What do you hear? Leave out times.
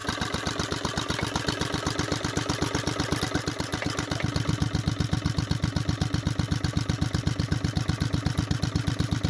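H V McKay Sunshine 7 hp Type E two-stroke stationary engine running steadily, with an even, rapid beat of firing strokes.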